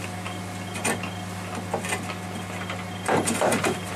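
Plastic-and-metal clicks and knocks of circuit cards and their top connectors being handled and pressed into the PDP-8/e omnibus card cage: a faint click about a second in, then a quick loud cluster of clicks just past three seconds, over a steady low hum.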